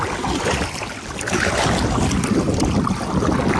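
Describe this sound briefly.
Wind buffeting the microphone over water slapping and splashing against a paddle board as it is paddled through choppy water.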